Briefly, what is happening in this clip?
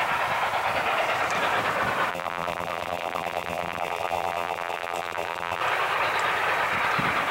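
Distant narrow-gauge steam locomotive working a long train.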